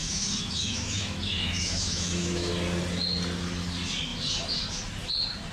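Small birds chirping and twittering repeatedly, with two short, clear chirps about three and five seconds in.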